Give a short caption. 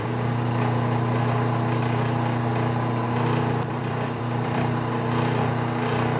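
Metal lathe running at its slowest speed, 50 RPM, while it power-feeds a spiral-flute tap into a blind hole.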